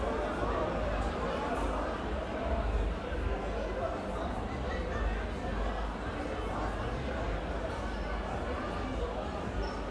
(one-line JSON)
{"title": "Friday night in Beyoglu, Istanbul", "date": "2010-02-20 13:05:00", "description": "recording made from my window of the club and street noise on a Friday night", "latitude": "41.03", "longitude": "28.97", "altitude": "77", "timezone": "Europe/Tallinn"}